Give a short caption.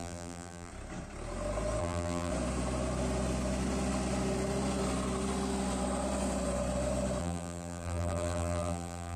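JCB 3DX backhoe loader's diesel engine running hard. The revs drop and climb back up several times as the machine works.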